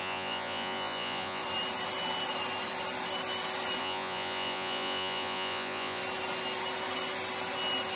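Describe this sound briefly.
Electric drywall sander running steadily as it sands dried plaster patches dry. A constant motor whine rides over the sanding noise.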